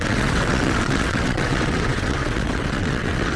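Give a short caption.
Royal Enfield Continental GT 650's parallel-twin engine running steadily at highway speed, mixed with wind rushing over the action camera's microphone.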